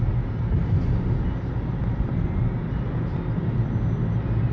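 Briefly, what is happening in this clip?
Steady road and engine noise of a moving car heard from inside its cabin, a deep, even drone.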